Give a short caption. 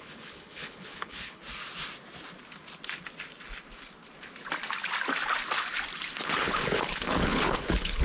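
Footsteps through woodland brush, with scattered crackles and snaps of twigs underfoot.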